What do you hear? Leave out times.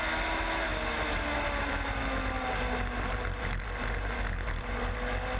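Onboard sound of a Legends race car's Yamaha motorcycle engine at racing speed.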